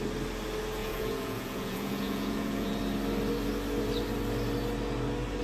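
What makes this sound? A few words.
loader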